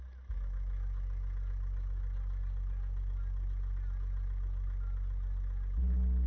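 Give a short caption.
Pioneer TS-W307D2 12-inch subwoofer in a car playing a bass-heavy track loudly.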